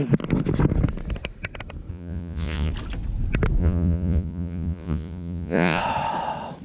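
Clicks and knocks of fishing gear and feet against an aluminum boat hull, over a low rumble of wind on the microphone. About five and a half seconds in, a brief rush of noise starts with a short rising tone.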